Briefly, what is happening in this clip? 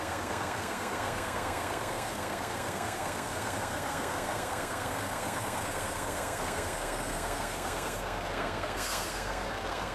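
Train running: a steady loud rumble and hiss with faint steady whining tones.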